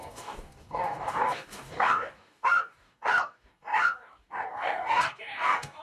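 Dog barking in a string of short, sharp barks, about one a second, at a burlap bite roll during hold-and-bark protection training.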